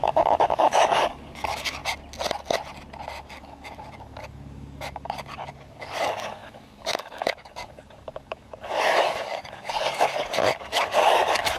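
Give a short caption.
Digging in soil with a hand digging tool: bursts of scraping dirt and grit, with a few sharp knocks of the blade, while a deep hole is dug out to free a buried iron shell fragment.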